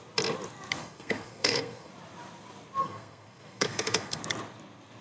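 Scattered light metallic clicks and rattles, with a quick run of clicks a little under four seconds in: steel ceiling hanger rods and their spring clips being adjusted by hand to level the ceiling channel.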